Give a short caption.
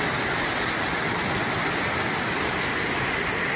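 Floodwater rushing in a fast torrent: a loud, steady rush of water that doesn't let up.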